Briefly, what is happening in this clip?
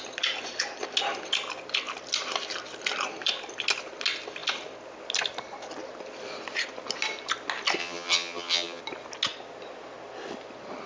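Close-miked chewing and wet mouth clicks of a man eating spoonfuls of sundae gukbap, Korean soup with blood sausage, pork and rice, irregular and continuous.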